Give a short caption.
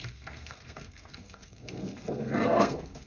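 Whippet puppies play-fighting over toys, with scuffling and small vocal noises.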